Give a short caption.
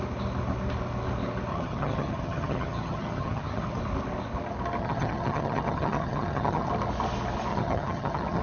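Steady electric motor hum, such as a water pump or air pump.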